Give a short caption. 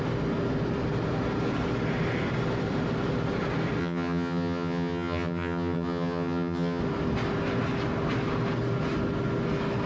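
Pet grooming dryer blowing air through its hose.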